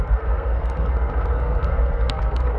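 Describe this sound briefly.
Steady low wind rumble buffeting a bike-mounted camera's microphone while riding a bicycle on a paved path, with tyre hiss on the asphalt and scattered light clicks and rattles throughout.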